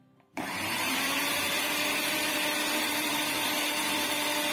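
Electric mixer-grinder switched on about half a second in, its motor whining steadily at full speed as it blends a wet red-chilli sauce in its small jar.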